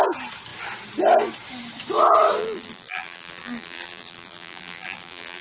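Insects buzzing steadily at a high pitch, with three short vocal calls from a young voice in the first three seconds.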